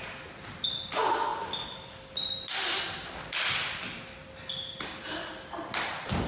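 Stage-combat scuffle: sneakers squeak sharply on the studio floor, two loud slap-like smacks about a second apart ring through the hall, and a low thud lands near the end.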